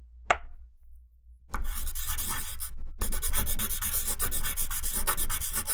Sound effects > Objects / House appliances
Pencil - Writing and Taps
Intense scribbling, tapping, and writing with a pencil on a piece of paper.
note, tapping, studying, crayon, writing, paper, chalkboard, shading, chalk, drawn, written, pencil, tap, drawing